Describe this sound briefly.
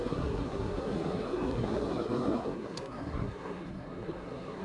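Sea waves breaking and washing over a rocky reef, with wind buffeting the microphone.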